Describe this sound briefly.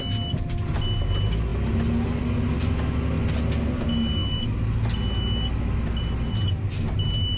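Backhoe engine running as it pushes snow, rising and falling in pitch as it revs up and eases off, with occasional knocks.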